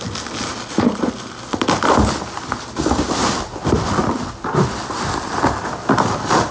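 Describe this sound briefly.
Bubble wrap and plastic packaging crinkled and torn off a cardboard shoe box, in irregular rustling bursts.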